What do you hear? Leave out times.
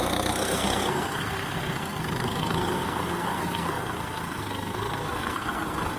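Kubota M6040SU tractor's diesel engine running steadily under load while pulling a disc plough through the soil.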